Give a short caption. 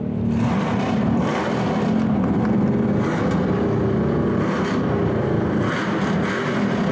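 Lifted Chevy Silverado mud truck's engine running loud and revving, its pitch rising and falling through several throttle surges.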